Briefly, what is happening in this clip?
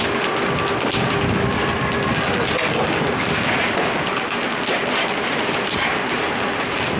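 Scattered light taps and clicks of brickwork.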